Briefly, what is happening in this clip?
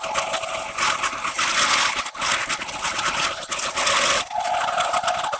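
Bridgeport milling head driving a face-milling cutter through a long steel shim on a roughing pass about 80 thousandths deep: a steady pitched cutting whine over a scraping hiss of chips, with a few brief dips.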